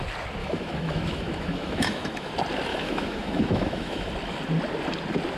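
Wind buffeting the microphone over choppy sea slapping against a small boat's hull, with a couple of short sharp knocks.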